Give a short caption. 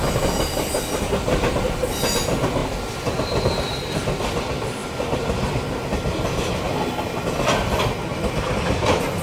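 A diesel-hauled container freight train approaching and passing.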